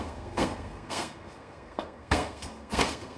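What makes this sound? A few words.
knocking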